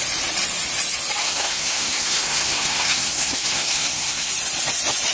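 High-pressure water jet spraying onto a motorcycle's frame and engine: a steady, loud hiss of spray.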